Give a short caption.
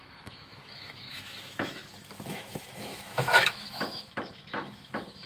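Handling noise as hands work among the wiring and test lamp under a pickup's dashboard: irregular clicks and knocks.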